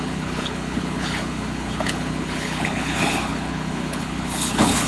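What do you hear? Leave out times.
A steady low engine hum runs throughout.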